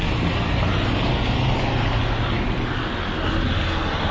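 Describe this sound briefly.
Steady road traffic: a continuous rumble of car engines and tyres passing on a busy city avenue.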